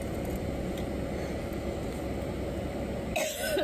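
A woman coughing twice, short hard coughs about three and a half seconds in, over a steady low hum inside the car cabin.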